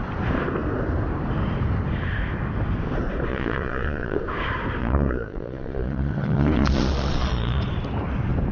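A surfer's hands paddling through seawater in repeated splashes, with water and wind rushing over the microphone as a wave builds under the board. About six seconds in there is a louder, brighter rush of water.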